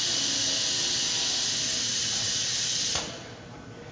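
Pneumatic vacuum suction gripper on a robot arm hissing steadily while it holds a picked jar, then cutting off with a sharp click a little after three seconds in as the suction is released to drop the jar.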